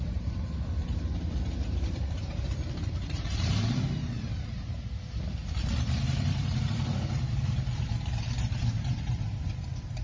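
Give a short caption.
Engine of a lifted Ford monster truck revving as it drives past, with several rising pitch sweeps.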